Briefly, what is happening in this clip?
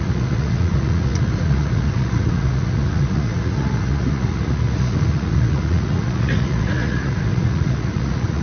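Steady low rumble inside the cabin of a Boeing 787-9 Dreamliner during pushback from the gate.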